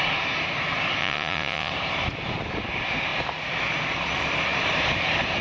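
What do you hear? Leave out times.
Airbus A319's twin CFM56-5B turbofan engines running at taxi power.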